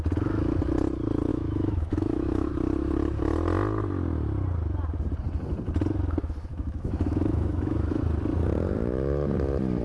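Trail motorcycle engine running steadily, its revs rising and falling about three and a half seconds in and again twice near the end.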